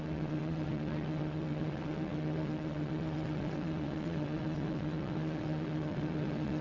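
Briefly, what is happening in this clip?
Scania DSC9 diesel engine of a Scania L94UB bus, heard from inside the passenger saloon, running with a steady drone that holds one pitch throughout, over road and cabin noise.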